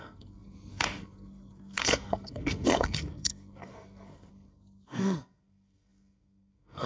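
A man's breathy gasps and noises, with several sharp clicks and knocks; the two loudest knocks come about a second and one and a half seconds in. A short pitched vocal sound about five seconds in is followed by a moment of silence.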